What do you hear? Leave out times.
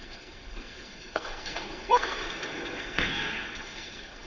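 Bowling alley noise.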